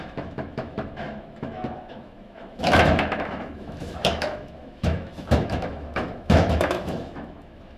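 Table football in play: the ball and the plastic figures on the rods clack and bang against each other and the table walls in a string of sharp knocks, the loudest about three seconds in.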